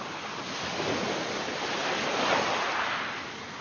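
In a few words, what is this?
ocean waves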